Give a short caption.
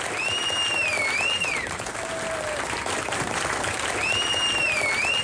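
Applause from an audience.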